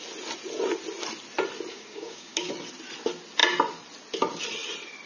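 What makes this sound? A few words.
frying food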